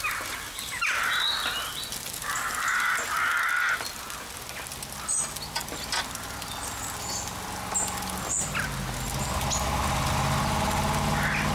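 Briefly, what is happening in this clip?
Crows cawing in a wood.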